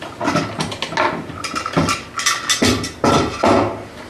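Homemade slip-roller veneer press being worked: a run of wood-and-metal knocks and scrapes as the hinged wooden top rail and the drum shell shift on the steel roller shaft, with a rubbing squeal through the second half and the loudest knocks near the end.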